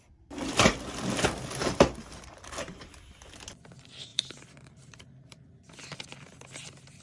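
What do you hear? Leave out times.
Plastic packaging bags of small building-block pieces being torn open and crinkled, with little clicks of plastic pieces among them.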